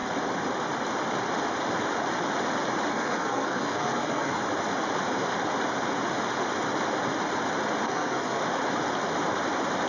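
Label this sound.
river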